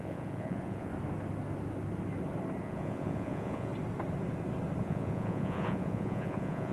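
Car engine and road noise heard inside the cabin, a steady low drone that grows slightly louder as the car gathers speed.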